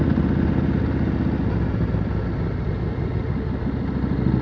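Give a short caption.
Yamaha Road Star V-twin cruiser with loud pipes running at a steady pace under throttle.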